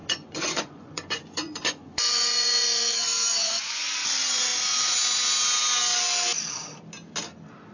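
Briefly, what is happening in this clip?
Handheld power tool cutting stainless steel sheet, running with a whine that shifts in pitch under load over a high hiss.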